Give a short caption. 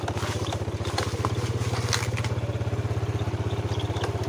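Motorcycle engine running steadily while riding a rough dirt forest track, with scattered clicks and knocks over it.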